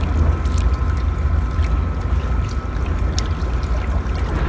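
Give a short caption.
Shoreline ambience: a low wind rumble on the microphone over the wash of seawater, with a few faint scattered clicks.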